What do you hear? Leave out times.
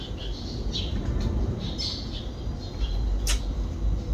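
Birds chirping in short calls, over a steady low rumble.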